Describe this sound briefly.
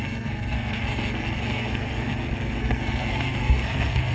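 Motorcycle engine running steadily at cruising speed with wind rushing past, heard from on board the bike.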